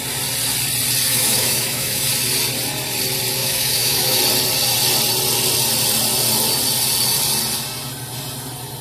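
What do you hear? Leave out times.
Benchtop drill press switched on, its motor running steadily.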